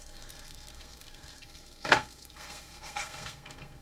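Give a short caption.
A telephone ringing.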